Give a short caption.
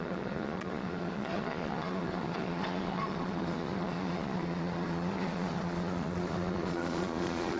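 SEPTA Kawasaki K-car trolley rolling toward and past, a steady electric hum growing louder as it nears.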